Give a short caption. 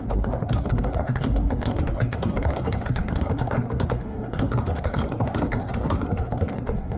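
Steady fast typing on a Topre Realforce R2 PFU Limited Edition keyboard with silenced 45g Topre switches (rubber domes over springs).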